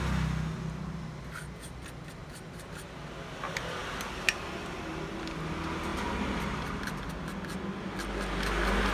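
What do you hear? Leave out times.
Low rumble of passing road traffic, swelling and fading, with small clicks and scrapes of handling at the bench.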